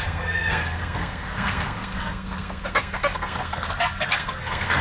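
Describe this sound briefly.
Several gamefowl cocks and stags crowing and clucking, one call after another, with a steady low rumble underneath.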